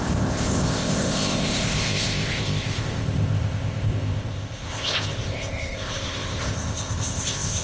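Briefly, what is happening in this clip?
Jet airliner flying low overhead: a loud, steady engine noise with faint whining tones that slowly fall in pitch.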